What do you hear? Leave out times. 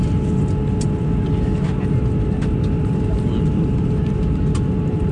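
Steady drone of an airliner cabin in flight, engine and airflow noise with a constant hum, and a few faint clicks.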